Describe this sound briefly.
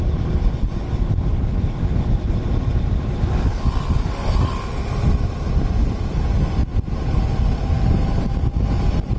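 Wind rushing over the microphone of a Honda CBR250R motorcycle cruising at steady speed, with the bike's single-cylinder engine running underneath.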